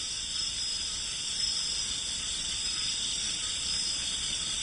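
Steady chorus of night insects such as crickets, a continuous high chirring held at several fixed pitches.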